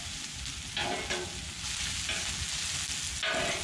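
Fajita peppers and onions sizzling on a hot carbon steel flat-top griddle, with a metal spatula scraping and clinking on the steel a few times, loudest about three seconds in.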